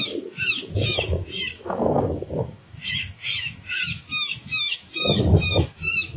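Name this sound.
predator call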